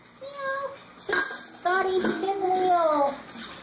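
Puppies yelping and whining in short, high cries with sliding pitch, the longest falling away a little after three seconds. A sharp clank, as of a metal food bowl, comes just after a second in, and a second knock follows about a second later.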